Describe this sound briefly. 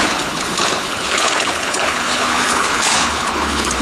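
Skateboard on a wooden ledge and pavement: wheels rolling and trucks grinding along the wood, with several sharp board clacks from pops and landings.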